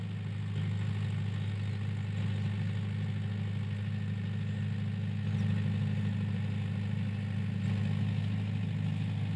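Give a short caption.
Mahindra Yuvo Tech+ 585 DI tractor's diesel engine running steadily under load while it pulls a rotavator through the soil.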